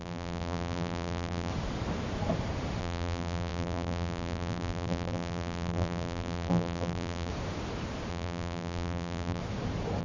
奎輝里 田尾, Fuxing Dist. - Close to bamboo
Close to bamboo, wind
Zoom H2n MS+XY